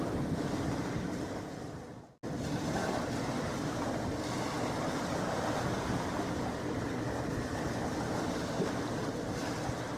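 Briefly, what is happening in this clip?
Steady wind buffeting the microphone over a continuous harbour-water rumble, with no ship's horn sounding.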